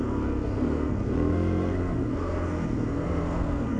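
Suzuki DR-Z400's single-cylinder four-stroke engine running under load on a rough dirt trail, its note dipping and climbing again several times as the throttle is worked.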